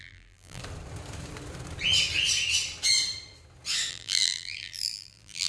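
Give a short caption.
Caged budgerigars calling: rapid, repeated bursts of shrill chirps and squawks, overlapping and almost unbroken.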